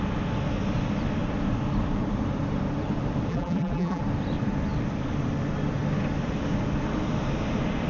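Airbus A330's twin jet engines at takeoff power, heard from afar as a steady low rumble while the airliner rolls away down the runway.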